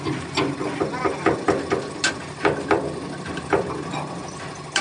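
Irregular sharp clicks and knocks from tool work on metal, over a steady low hum.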